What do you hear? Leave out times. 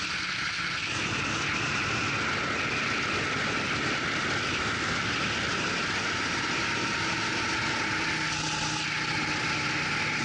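Racing go-kart engine running under load, heard from a camera mounted on the kart, with a steady rush of wind and road noise. Its pitch rises and falls slowly as the kart drives through corners.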